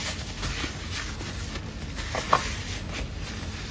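Soft rubbing and scuffing of the Ninja Foodi pressure-cooker lid being wiped off by hand, with a light click about two and a half seconds in.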